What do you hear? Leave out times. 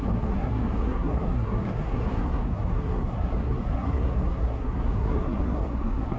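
Wind rush and the steady running of a BMW G 310 GS's single-cylinder engine at highway cruising speed, loud and unchanging.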